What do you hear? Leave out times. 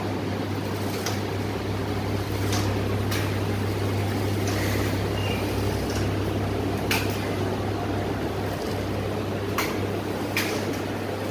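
Several JUKI industrial sewing machines running: a steady low motor hum with a busy mechanical whirr, broken by occasional short clicks.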